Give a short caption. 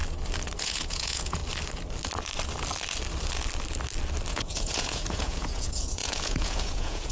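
Hands crushing and crumbling soft reformed gym chalk: irregular sharp crunches and snaps as pieces break, over a steady dry crumbling of powder.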